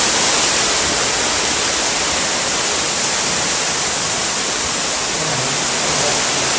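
Heavy rain pouring down in a storm, a steady, dense hiss with no breaks.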